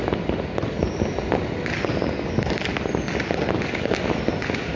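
Many fireworks going off at once: a dense, unbroken crackle of bangs and pops over a low rumble.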